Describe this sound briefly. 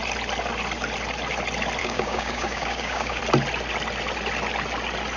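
Water running steadily down a six-inch recirculating cleanup sluice, splashing and trickling over its ribbed matting.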